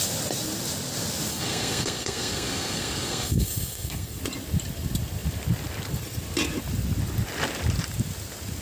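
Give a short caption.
Metal spatula scraping and stirring sliced bitter gourd frying in oil in a metal kadai, with repeated scrapes and clinks against the pan over a steady sizzle.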